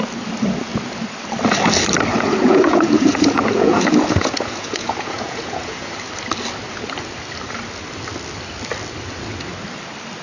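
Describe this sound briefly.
Muffled underwater water noise picked up by a camera just below the sea surface: a steady low wash with scattered small clicks and crackles.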